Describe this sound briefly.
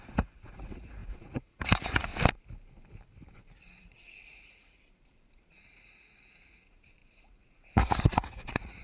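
Water sloshing, splashing and bubbling against a camera in a waterproof housing, in irregular bursts with quiet gaps between them.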